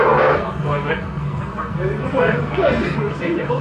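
Indistinct human voices: a loud shout in the first half-second, then scattered unintelligible calls and voice sounds, over a steady low hum.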